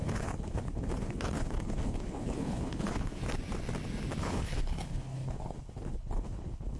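Rally car passing close at speed on a wet, flooded road, its engine and tyre spray heard under heavy wind buffeting on the microphone.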